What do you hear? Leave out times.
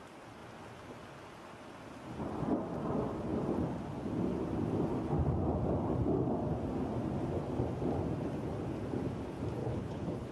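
Thunder rolling over steady rain.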